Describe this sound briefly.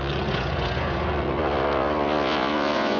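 Boeing Stearman biplane's radial engine and propeller running at power overhead, a steady drone whose pitch shifts slowly as the aircraft climbs and turns.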